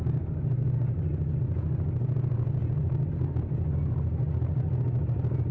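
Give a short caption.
Yamaha MT-07's 689 cc parallel-twin engine running steadily at low speed, a loud, low rumble heard from the rider's seat.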